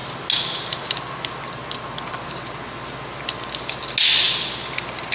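Two halves of an Estes Firestreak SST's plastic body tube being pressed together by hand: small plastic clicks and ticks, then a sharp snap about four seconds in as the halves lock.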